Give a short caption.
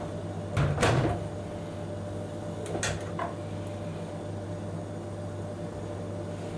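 Hard clacks from work at a front-loading washing machine's door while its seal retaining ring is set back in.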